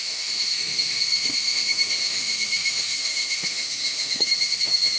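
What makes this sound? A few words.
insects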